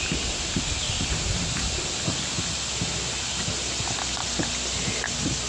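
Gray wolf feeding at ground level and shifting on its feet, making soft irregular crunching and tapping sounds, with a few sharper clicks near the end.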